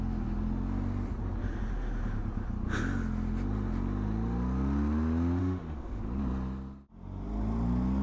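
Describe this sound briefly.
Motorcycle engine under way, its pitch rising and falling as it accelerates and shifts through the gears, with a steady rush of road and wind noise.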